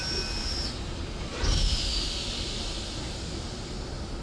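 Last note of a door chime, then the sliding doors of a Keikyu 1000-series train shutting with a thump about one and a half seconds in, followed by a hiss of air that falls in pitch and fades.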